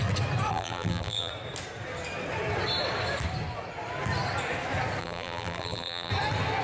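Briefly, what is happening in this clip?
A basketball bouncing on a hardwood court amid the echoing chatter of players and spectators in a large gym, with short high-pitched squeaks now and then.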